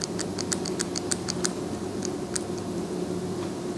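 Light metallic clicking from a two-way disc detainer pick turning the discs inside a Rosengrens 32A81S safe deposit lock: about ten quick ticks in the first second and a half, then a few scattered ones. A faint steady hum lies underneath.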